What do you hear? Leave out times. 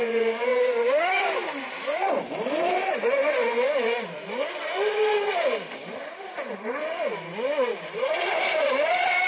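Kulmus HPR 135 radio-controlled racing boat's motor running hard on the water, its pitch rising and falling over and over as it is throttled through turns.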